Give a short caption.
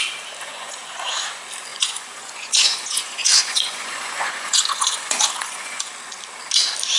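Close-miked eating of spicy instant ramen noodles: wet slurps as forkfuls of noodles are sucked in, with chewing and many short lip smacks and mouth clicks.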